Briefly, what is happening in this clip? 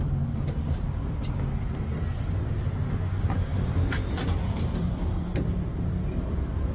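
Steady low rumble of engines from road traffic, with scattered light metallic clicks and scrapes of a spatula and knife against steel trays.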